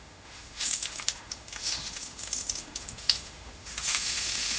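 Banana-leaf parcels of hilsa set down on a hot, oiled clay pan, the oil sizzling and crackling under them. About four seconds in, a louder, steady sizzle starts as a second parcel is pressed onto the pan.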